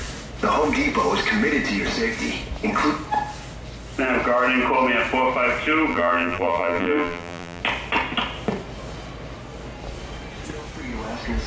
PA Advert and Announcement home depot
An advertisement being interrupted by announcements in Home Depot
female, field-recording, home-depot, male, public-address, voice